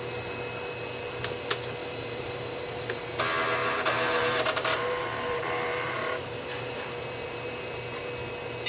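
Floppy drive heads stepping during a Packard Bell 386's power-on self-test: a buzzing mechanical grind that starts about a third of the way in, is loudest for about a second and a half, then fades out. A shorter buzz comes near the end, over the computer's steady hum.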